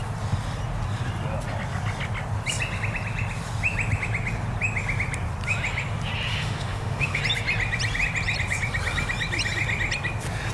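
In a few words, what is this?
bird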